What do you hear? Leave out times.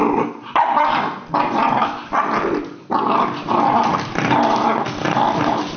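English Bull Terrier puppy growling almost without pause, with short breaks and some barks, as it worries a metal coiled-spring door stop, with frequent sharp clicks.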